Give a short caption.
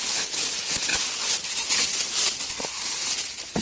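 Irregular crinkling and rustling handling noise with scattered light clicks, as brand-new foam duck decoys are readied for the water.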